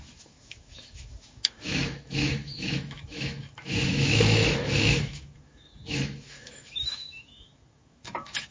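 Screwdriver prising at a VW T5.1 front brake caliper: irregular metal scraping and clicking in short spells, the longest about halfway through, as the brake pad is levered against the caliper piston.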